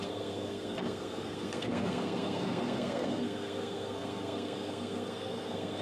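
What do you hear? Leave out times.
Metal lathe's geared headstock running at a low spindle speed, with a steady hum and whine.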